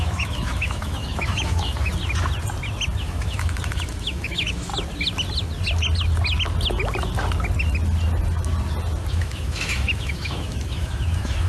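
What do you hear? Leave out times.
Ducklings peeping over and over while swimming in a shallow basin of water, many short high calls overlapping, over a steady low hum.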